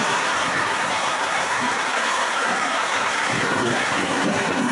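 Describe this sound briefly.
Diesel engine of a Kenworth cab-over truck running at low revs.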